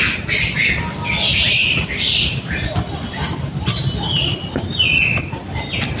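Short high-pitched chirping animal calls, many in quick succession, with a single sharp click about four seconds in.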